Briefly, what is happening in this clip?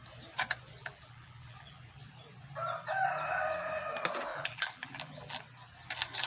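Small sharp metal clicks and taps from handling the screws and washers of an electric planer's blade clamp plate.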